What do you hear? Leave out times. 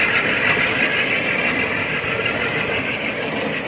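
G-scale model freight train of grain hopper cars, behind an Aristo-Craft Dash-9 with a TCS sound decoder, rolling past on garden track.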